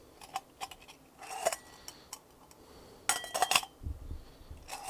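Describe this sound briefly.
Scattered light clicks and clinks of small hard containers being handled on a desk: a glass brush-cleaner jar and its lid.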